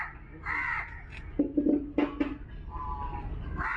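Crows cawing outdoors: three short harsh caws, one right at the start, one about a second in and one at the end, with a brief low voice-like sound in between.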